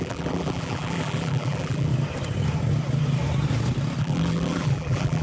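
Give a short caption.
Motorcycle engine running steadily as the bike rides along, with a low, even hum.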